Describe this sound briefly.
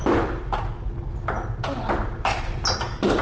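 Table tennis rallies.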